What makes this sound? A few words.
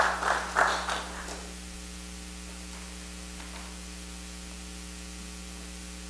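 applause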